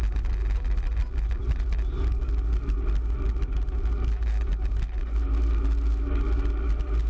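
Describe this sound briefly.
Wind buffeting the microphone of a bike-mounted camera while cycling along a road: a steady, loud low rumble.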